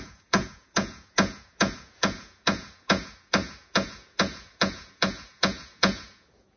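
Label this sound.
wood striking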